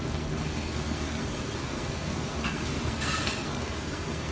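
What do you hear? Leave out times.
Steady low hum and hiss from lit gas stove burners under a rectangular tamagoyaki pan.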